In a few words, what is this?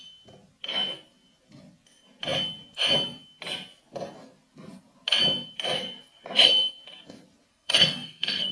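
kinetic sand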